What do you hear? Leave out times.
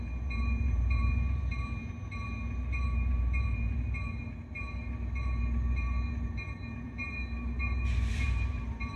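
Diesel locomotive running slowly toward the listener.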